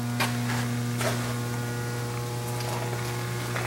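Steady electrical mains hum, one low tone with overtones, holding level throughout, with a few faint clicks.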